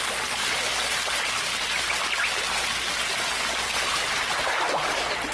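Moving water, a steady splashing and trickling with a louder surge about four and a half seconds in.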